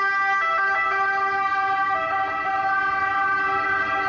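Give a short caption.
Several ambulances in a slow-moving convoy sounding their warning horns and sirens together: a loud, steady chord of held tones.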